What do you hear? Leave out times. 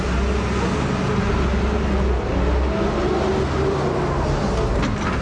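Doosan wheeled excavator's diesel engine running steadily under load while its hydraulics swing and lower the boom and bucket.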